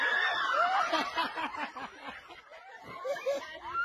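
A group of women and girls laughing and shrieking together, many voices at once, loudest at the start and dying down about two and a half seconds in before picking up again near the end.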